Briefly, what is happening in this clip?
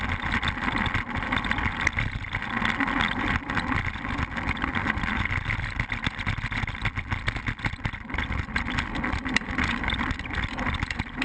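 Steady wind rush and road rattle on an action camera's microphone mounted on a moving bicycle's handlebars, a loud, even rumble with no break.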